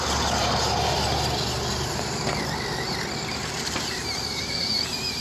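Small electric motor of the Spin Master All-Terrain Batmobile RC toy whining as it drives across wet grass. Its pitch falls in the first second, then wavers up and down with the throttle.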